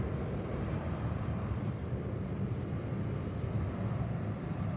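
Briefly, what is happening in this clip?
Diesel engines of a farm tractor and a CAT TH83 telehandler running steadily at a low, even drone.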